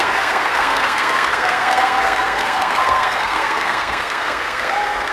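Audience applauding steadily, with a few drawn-out cheers over it.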